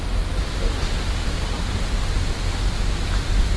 Nanya Park, North District, Hsinchu City - in the Park
A group of old people playing chess, wind, fighter, traffic sound, birds sound, Binaural recordings, Sony PCM D100+ Soundman OKM II
North District, Hsinchu City, Taiwan